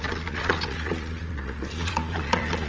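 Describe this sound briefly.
A utensil stirring spices into beaten yogurt in a bowl, with irregular light scrapes and clicks against the bowl.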